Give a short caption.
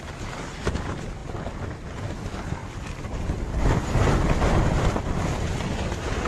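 Strong wind gusting and buffeting a camping tent, with heavy wind noise on the microphone.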